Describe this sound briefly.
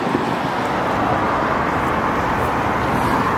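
Busy road traffic: cars and other vehicles running and passing close by, tyre and engine noise throughout.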